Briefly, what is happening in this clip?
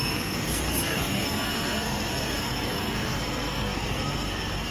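Loud bass-heavy playback through a car's aftermarket Infinity 1200 W 12-inch subwoofer, heard from outside the car as a dense, noisy rumble.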